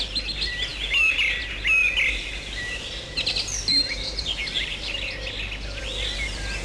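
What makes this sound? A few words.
bird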